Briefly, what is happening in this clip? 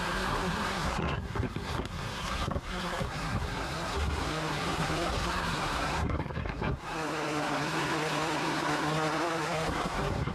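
Multirotor drone's electric motors and propellers buzzing steadily, the pitch wavering as the motors adjust speed, with a few short dips in the sound.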